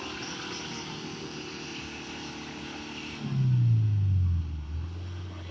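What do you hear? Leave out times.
Mitsubishi Pajero engine running as the SUV drives over loose sand.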